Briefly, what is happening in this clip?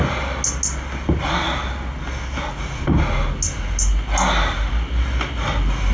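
Hard, rhythmic breathing of a kettlebell lifter working through one-arm jerks with a 24 kg bell, with sharp gasping breaths between reps.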